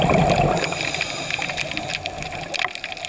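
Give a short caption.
Scuba diver breathing through a regulator underwater.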